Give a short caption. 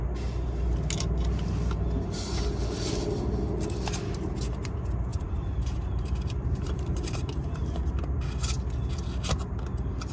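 Scattered small metal clicks and scrapes from hand work at the open distributor and breaker points of a 1937 Plymouth's flathead six, over a steady low hum.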